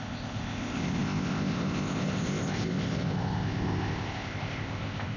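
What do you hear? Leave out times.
Motor vehicles on the road, with a steady wash of traffic noise.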